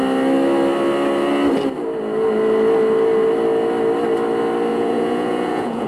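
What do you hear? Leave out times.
Honda Civic Type R Mugen RR's 2.0-litre four-cylinder engine heard from inside the cabin, pulling hard on track with its pitch climbing.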